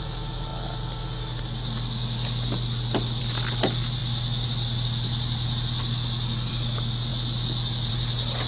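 Pickup truck engine idling steadily on HHO (hydrogen-oxygen) gas with its gasoline supply shut off, a low steady hum. Over it, a high steady hiss grows louder about two seconds in, and two short clicks come about 3 and 4 seconds in.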